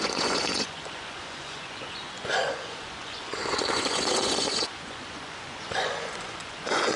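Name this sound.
slurping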